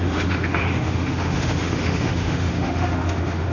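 Steady low hum of background noise, with a few faint short sounds about half a second to half a second in.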